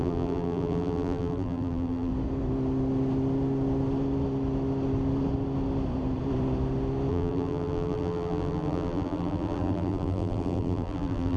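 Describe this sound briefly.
Sport motorcycle engine running at speed, its pitch falling and rising with the throttle through the bends, over a steady rushing noise.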